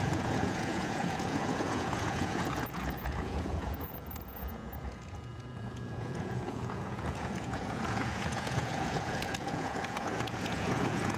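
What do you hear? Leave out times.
S-gauge model train running along the track: the Flyonel Docksider locomotive's small electric motor gives a steady whine over the rattle of the wheels on the rails, heard up close from the flatcar it pushes.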